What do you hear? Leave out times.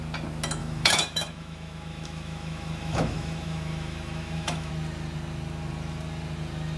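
Small stationary engine driving a rice huller, running steadily.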